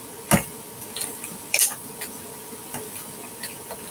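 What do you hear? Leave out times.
A few sharp clicks and faint taps at irregular intervals: small craft embellishments and supplies being picked up and set down on a work table.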